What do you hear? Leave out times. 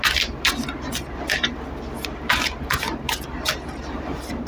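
A deck of tarot cards being shuffled by hand.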